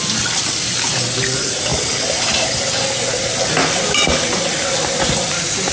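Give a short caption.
A hand kneading raw ground beef in a stainless steel bowl: soft squishing with scattered light taps against the bowl.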